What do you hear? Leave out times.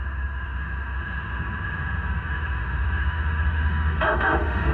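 MBTA HSP-46 diesel-electric locomotive approaching with a low rumble that grows steadily louder.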